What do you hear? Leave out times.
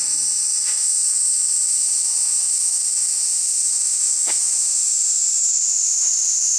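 Cicadas in a loud, steady, high-pitched chorus.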